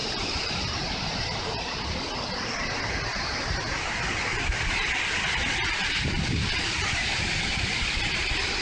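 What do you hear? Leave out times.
Shiraito Falls' many thin cascades pouring over the cliff.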